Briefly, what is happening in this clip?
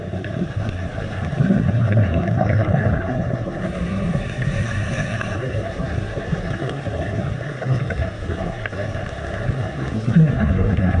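Scuba diver breathing through a regulator, heard underwater.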